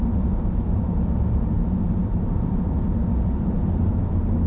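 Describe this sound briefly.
Car driving at a steady pace: a constant rumble of tyres on the road and engine hum, with a faint steady high tone running through it.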